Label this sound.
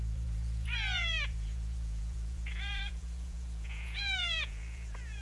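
animal call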